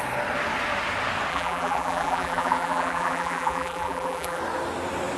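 Steady outdoor background rush, a faint distant mechanical hum like far-off traffic.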